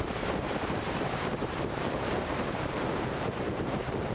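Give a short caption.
Lotus 61 Formula Ford's engine under power, heard on board.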